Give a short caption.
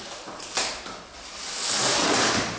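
Brown packing tape being peeled and ripped off a large cardboard box.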